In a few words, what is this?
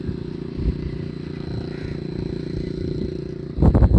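vehicle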